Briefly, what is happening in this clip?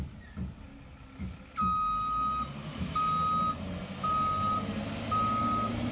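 Svetruck 1260-30 heavy diesel forklift manoeuvring.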